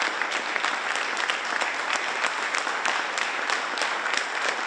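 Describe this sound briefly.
Audience applauding: a steady, even clatter of many hands clapping.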